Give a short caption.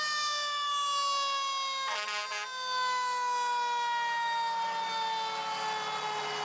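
Fire engine's mechanical siren winding down, its pitch falling slowly and steadily after being spun up.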